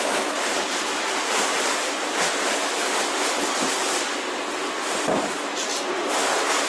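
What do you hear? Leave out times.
Irregular rubbing and rustling of things being handled close to the microphone, with a few light knocks.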